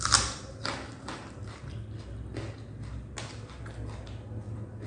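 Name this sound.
onion crunch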